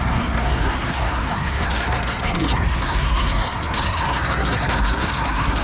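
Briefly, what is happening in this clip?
HO-scale model passenger train running steadily along the track, its wheels rolling on the rails with an even mechanical noise that holds at one level.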